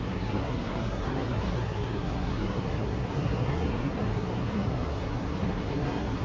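Floodwater rushing through the open gates of a river sluice and churning downstream, a loud, steady noise without breaks.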